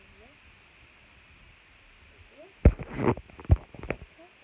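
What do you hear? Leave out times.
Muffled handling noise from a covered phone.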